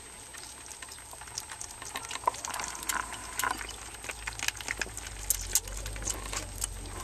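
Savannah kittens eating soft wet food from a shared bowl: irregular wet smacking, lapping and clicking, denser after the first couple of seconds, with a low rumble growing in the second half.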